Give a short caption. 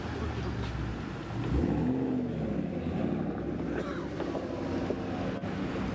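Rally cars' engines running as they drive past on a city street.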